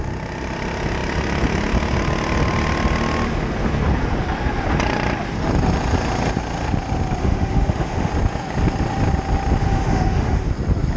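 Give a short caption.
A go-kart's engine heard from on board, revving up along the straights and easing off into the corners.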